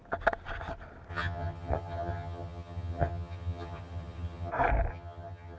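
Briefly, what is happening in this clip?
Underwater camera recording: irregular knocks, scrapes and bursts of rushing water against the camera housing as a freediver moves and handles his speargun and catch. A faint steady tone runs underneath.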